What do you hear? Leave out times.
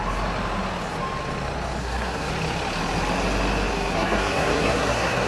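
Diesel city bus engine rumbling as the bus turns the corner and pulls away, growing stronger as it accelerates.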